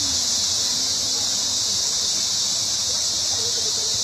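Steady, high-pitched chorus of forest insects droning without a break, over a low wash of flowing water.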